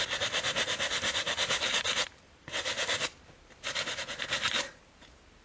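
Hand sanding of a Wahl Sterling 2 Plus trimmer body on a sandpaper block: quick back-and-forth rubbing strokes, about seven a second, in three runs with short pauses between them. The strokes stop about four and a half seconds in.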